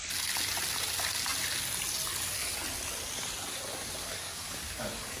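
Steady rush of running water, like a garden stream or small cascade, running evenly throughout.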